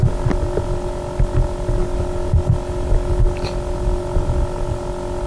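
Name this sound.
electrical hum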